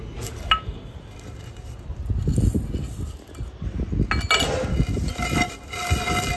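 Spices tipped from a steel cup into a stone mortar, with a single metallic clink about a second in, then a wooden pestle pounding mustard, fenugreek and cardamom seeds in the stone mortar with dull thuds. From about halfway through, a steady high whistle-like tone sounds over the pounding.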